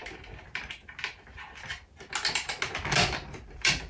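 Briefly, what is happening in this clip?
Plastic clicks and clatters in irregular clusters as Playmobil toy train carriages are handled and set onto plastic track.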